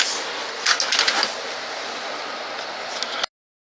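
Quick cluster of sharp metallic clicks about half a second in as a Mossberg 590 12-gauge pump shotgun is handled, over faint room hiss that stops abruptly near the end.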